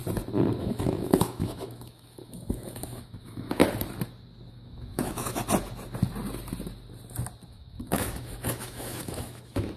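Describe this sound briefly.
A knife blade slitting packing tape on a cardboard parcel, with tape tearing and cardboard scraping and rustling as the box flaps are pulled open: a run of irregular scrapes, rips and cracks.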